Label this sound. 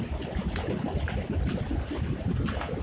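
fish splashing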